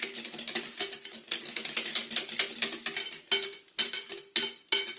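Metal balloon whisk beating a runny egg, mascarpone and oil batter in a glass bowl, with quick rhythmic strokes clicking against the glass. The clicks get sharper and more spaced out in the second half.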